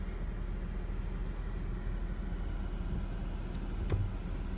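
Chevrolet Camaro SS's V8 idling, a steady low rumble heard inside the cabin, with one short click about four seconds in.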